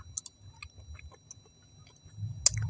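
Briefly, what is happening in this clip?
Close-miked ASMR chewing with the mouth closed: many scattered sharp, wet mouth clicks and smacks.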